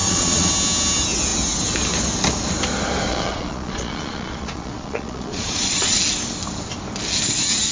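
Small electric motor from a Hornby Tornado model locomotive, fitted with its worm gear and flywheel and running off a controller. It gives a steady whine that winds down about one and a half seconds in, then a few light clicks, and near the end it whines up again as it speeds up.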